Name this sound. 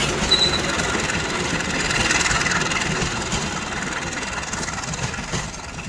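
train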